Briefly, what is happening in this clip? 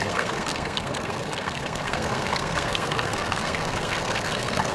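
Steady trickling and splashing of water in an aquarium, continuous with many small ticks and splashes.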